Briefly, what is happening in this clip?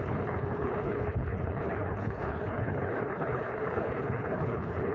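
Kugoo G Booster dual-motor electric scooter at speed under full throttle.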